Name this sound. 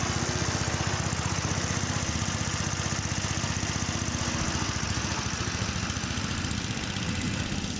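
lawn mower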